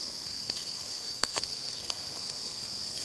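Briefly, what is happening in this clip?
Steady high-pitched chirring of insects, with scattered faint rustles and clicks as a cord is pulled tight and tied around a tree trunk.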